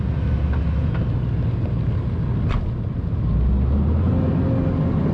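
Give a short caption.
Hidromek hydraulic excavator's diesel engine running under load, heard from the operator's cab, with the hydraulic whine coming and going as the boom, arm and bucket dig, swing and dump.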